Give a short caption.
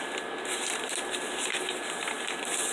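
Paper pages of a handmade junk journal rustling as they are handled and turned, with a few sharper crackles and snaps scattered through.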